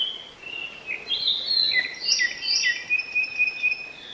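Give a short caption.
Birdsong.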